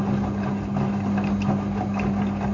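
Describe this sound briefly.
Midea front-loading washing machine tumbling a load in its rinse cycle: a steady motor hum over the churning slosh of water and wet clothes in the drum.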